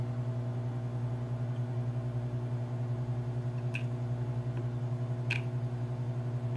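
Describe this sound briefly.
A steady, low electrical hum, with a few faint, short ticks scattered through it.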